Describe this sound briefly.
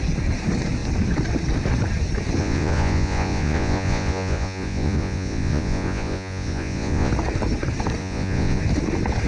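Mountain bike descending a dirt singletrack at speed: a steady low rush of wind on the rider-mounted microphone, with tyres running over dirt and dry leaves and the bike rattling with dense, irregular knocks over the bumps.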